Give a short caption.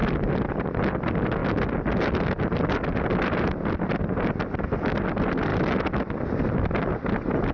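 Wind buffeting the microphone of a vehicle moving at speed, over a steady rush of road and engine noise, loud and unbroken.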